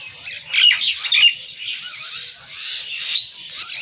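Birds chirping and squawking, with a cluster of loud chirps about a second in and softer chirps after.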